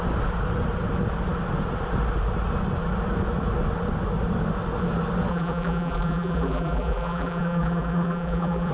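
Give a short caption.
Steady wind rush buffeting a bike-mounted camera's microphone at racing speed of about 25 mph, mixed with the hum of road tyres on asphalt.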